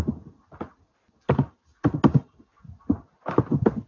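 Computer keyboard typing: about a dozen irregular, loud keystrokes, several in quick runs.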